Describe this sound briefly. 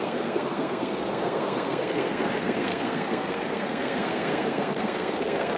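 Small rocky stream rushing and splashing steadily over stones.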